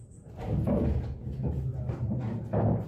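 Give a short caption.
Pool shot: sharp knocks of cue and balls striking on the table.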